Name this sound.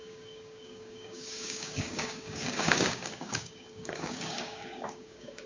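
handling noise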